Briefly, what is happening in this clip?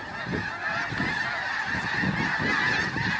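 A large flock of snow geese calling all at once in a dense, unbroken chorus of honks.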